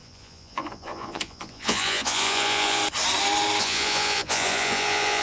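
Cordless drill/driver running in a series of short bursts from about one and a half seconds in, each whining up to speed, as it backs out the screws holding the electric unicycle's shell shut.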